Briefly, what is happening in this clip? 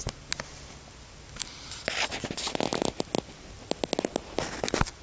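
Handling noise.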